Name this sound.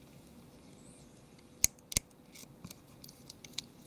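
screwdriver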